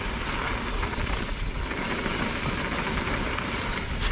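Mountain bike tyres rolling fast over a loose-gravel trail, with steady wind rumble on the action camera's microphone and a single knock near the end.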